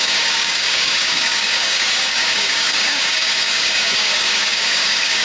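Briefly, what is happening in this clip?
Band sawmill running steadily, its engine and blade turning with an even, unchanging hum.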